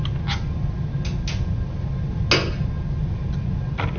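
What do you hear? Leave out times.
Small Phillips screwdriver turning out screws from a metal printhead casing: scattered light clicks and scrapes, with a few sharper clicks.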